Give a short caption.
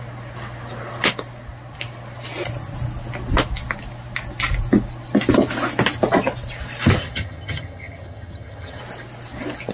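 A cat playing on its own with a small toy mouse on a wooden floor and in a cardboard box: scattered bursts of scratching, scraping and light taps from paws, the toy and the cardboard, over a faint steady low hum.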